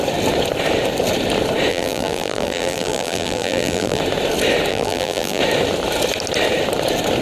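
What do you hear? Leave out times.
Road bicycle rattling over cobblestones.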